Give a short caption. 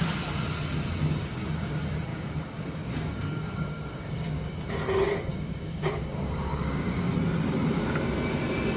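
Interior noise of a VMZ-5298.01 trolleybus under way.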